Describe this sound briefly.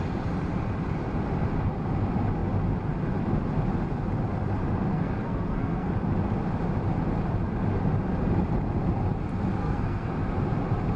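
Steady road and engine noise inside a moving car's cabin, tyres rumbling on asphalt.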